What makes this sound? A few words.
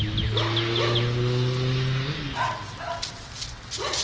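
dog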